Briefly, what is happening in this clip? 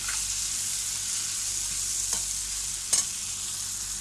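Sliced onions and tomatoes sizzling in hot oil in a metal pan while a steel spoon stirs them.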